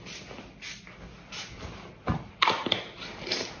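Pump-spray perfume bottle spritzed several times, each a short hiss. A couple of knocks follow past the middle.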